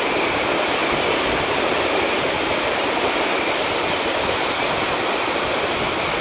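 Steady beach ambience: the even, unbroken wash of ocean surf.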